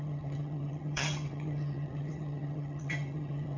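Spoon and fork clicking against a plate while eating: a few sharp clicks, the loudest about a second in and two more near the end, over a steady low hum.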